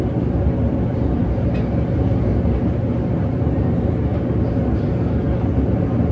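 Steady low background rumble of room noise, with one faint small click about one and a half seconds in.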